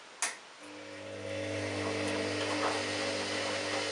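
Candy front-loading washing machine: a sharp click about half a second in, then the drum motor starts and rises over about a second to a steady hum as the drum turns the wet load. This is the start of a tumble after the pause in the wash action.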